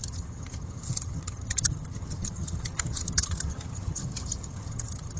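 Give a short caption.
Brushwood bonfire of dry branches burning, crackling with frequent irregular sharp snaps and pops over a steady low rumble.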